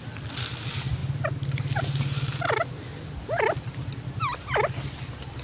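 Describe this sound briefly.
Grey francolin calling.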